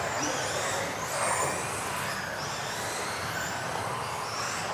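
Several electric RC off-road buggies racing together. Their motors whine high, rising and falling over and over as the cars accelerate and brake, over a steady rush of noise.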